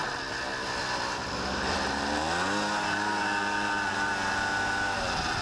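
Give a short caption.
Honda Odyssey FL350R's single-cylinder four-stroke engine running under load, revving up and dropping back several times as the throttle is worked.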